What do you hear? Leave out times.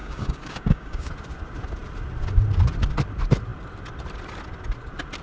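Scattered clicks, clinks and knocks of hand tools and metal battery-pack parts being handled, with occasional low thumps, over a steady background hum.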